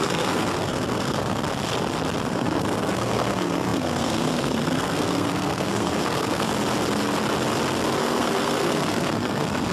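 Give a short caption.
Dirt-track Crate Sportsman race car's crate engine at racing speed, heard from inside the cockpit.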